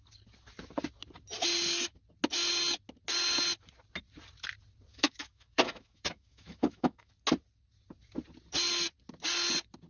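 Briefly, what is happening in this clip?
Cordless drill-driver whirring in short bursts, mostly three at a time, as it backs screws out of a circulator pump's housing, with clicks and clinks of screws and parts being handled between the bursts.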